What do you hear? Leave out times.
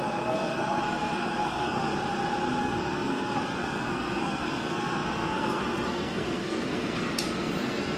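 Gwangju Metro Line 1 train running through a tunnel, heard from inside the car: a steady rumble of wheels on track under a motor whine that rises steadily in pitch as the train picks up speed.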